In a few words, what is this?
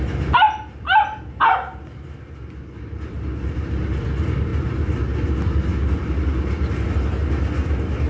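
dog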